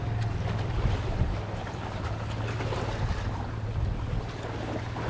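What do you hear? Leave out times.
A steady low hum, like a motor running, over wind and water noise.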